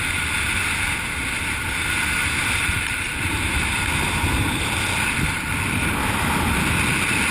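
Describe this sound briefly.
Airflow rushing over the camera on a paraglider in flight in strong wind.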